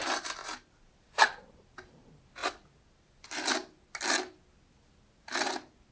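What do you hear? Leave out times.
Notched steel trowel scraping thinset mortar across the backs of porcelain tiles to back-butter them, because the mortar on the floor has skimmed over.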